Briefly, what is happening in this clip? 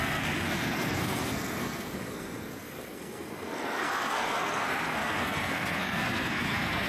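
Heavy storm surf breaking and washing up a pebble beach, a loud continuous rush of foaming water.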